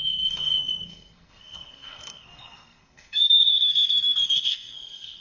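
Tepus lurik babbler calling: a long, steady, high whistle, a few softer whistles, then a louder, quavering whistled note about two-thirds of the way in that drops and fades.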